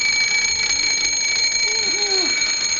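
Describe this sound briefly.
Men snoring in their sleep.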